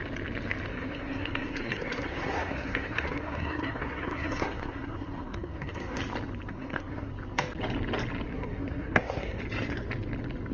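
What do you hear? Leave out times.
Thick leafy gravy boiling in a stainless-steel pan, bubbling steadily, while a metal spoon stirs it and taps the pan a few times.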